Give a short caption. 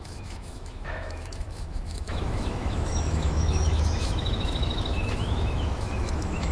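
Outdoor ambience of a low, steady wind rumble on the microphone.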